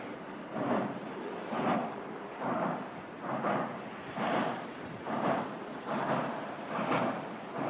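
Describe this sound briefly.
NSWGR steam locomotive exhaust. It starts with fast, closely spaced chuffs as a locomotive runs past.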